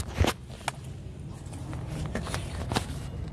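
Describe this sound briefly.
Clicks and knocks of people climbing out of a parked car through an open door.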